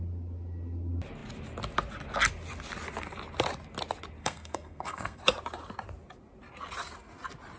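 A low steady hum for about two seconds, which stops abruptly. Then hands handle and open a small cardboard cosmetics box: crinkling, scraping and a string of sharp clicks and taps that thin out near the end.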